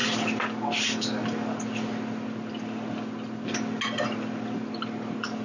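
Wet chewing and mouth smacks of people eating juicy sandwiches, with scattered short clicks and crinkles, over a steady low hum.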